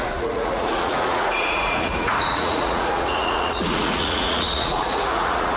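Squash rally: the ball smacking off rackets and court walls, with short high-pitched squeaks of shoes on the wooden court floor.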